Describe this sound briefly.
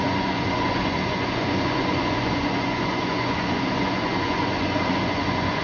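Milling machine spindle running steadily while an edge finder is used on the work, a constant motor hum with a steady high whine.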